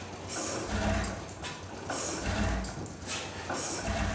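Large horizontal stationary gas engine with heavy spoked flywheels running slowly, with a regular low beat about every second and a half and smaller knocks in between.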